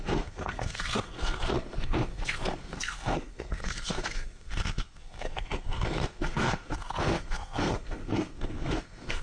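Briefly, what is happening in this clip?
A person biting and chewing mouthfuls of frozen ice, plain and matcha-flavoured, in a dense run of crisp crunches picked up close on a clip-on microphone.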